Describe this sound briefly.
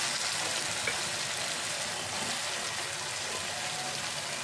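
Chicken pieces frying in hot ghee with onions in a kadai, a steady sizzling hiss that eases off slightly, with a few light taps of a wooden spatula against the pan.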